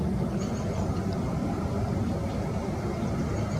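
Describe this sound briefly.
Steady low rumble of distant traffic, with a few faint, far-off high bird chirps.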